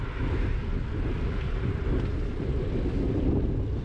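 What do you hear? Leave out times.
Steady wind rumble on the microphone of a moving bicycle, with cars passing on the road alongside now and then.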